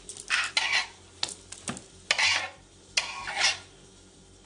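Mexican lancehead rattlesnake thrashing on a wooden tabletop under a snake hook: several short hissing rasps and one sharp knock near the middle.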